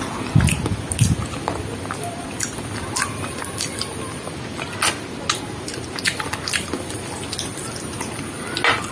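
Close-up mouth sounds of someone eating curry-soaked rice by hand: faint wet chewing and lip smacks with scattered small clicks, and one sharper click near the end.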